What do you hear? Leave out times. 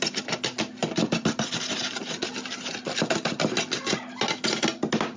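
Wire brush scrubbing caked rust and crumbling debris off a rusty sheet-steel mini gas stove in quick scraping strokes, full of sharp clicks and knocks.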